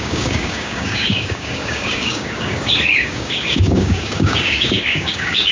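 Caged red-whiskered bulbuls chirping in scattered short calls, with two dull thumps about two-thirds of the way through.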